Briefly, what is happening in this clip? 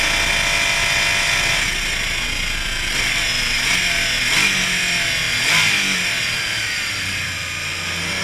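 Porsche Cayman race car's engine at full throttle, its pitch climbing through several upshifts.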